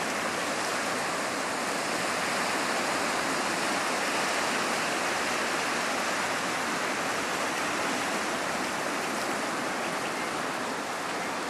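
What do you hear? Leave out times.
Small sea waves breaking and washing over a shallow rocky shore: a steady rushing of water without a break.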